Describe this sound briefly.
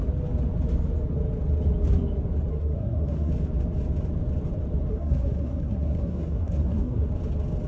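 Inside a Scania Citywide articulated city bus under way: steady low engine and road rumble.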